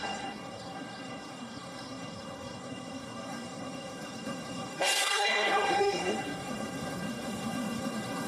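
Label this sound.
train horn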